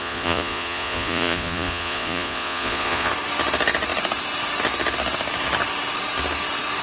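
Electric hand mixer running steadily, its wire beaters whisking melted chocolate and butter into a foamed egg-and-sugar batter in a plastic bowl.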